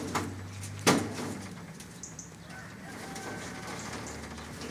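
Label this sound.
rabbit cage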